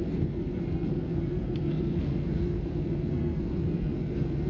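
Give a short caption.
Steady cabin drone of a Boeing 737-800 in cruise, its engine and airflow noise heard from a window seat as an even low rumble with a steady hum. A few faint ticks come through now and then.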